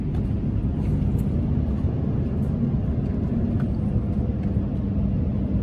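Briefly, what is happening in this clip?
Steady low outdoor rumble.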